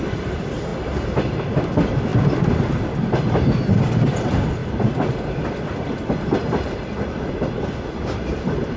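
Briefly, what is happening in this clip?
Train running on the rails: a steady rumble with an irregular clickety-clack of the wheels passing over rail joints.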